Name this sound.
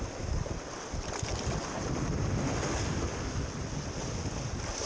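ocean waves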